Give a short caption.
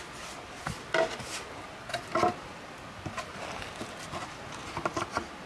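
Irregular sharp knocks and taps.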